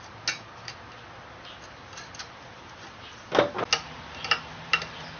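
Scattered light metallic clicks and taps of a tool and terminal hardware being fitted to the welder's rectifier plate, irregularly spaced, with one louder knock a little past the middle.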